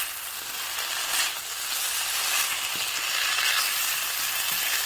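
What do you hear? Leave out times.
Green banana and potato pieces sizzling steadily in oil with ground spices in an iron kadai as the masala is fried down.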